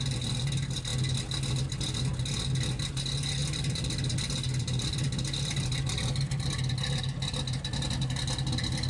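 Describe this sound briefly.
Duesenberg Model J's straight-eight engine running steadily at a held engine speed, heard at the tailpipe, with a steady high whine over the exhaust note.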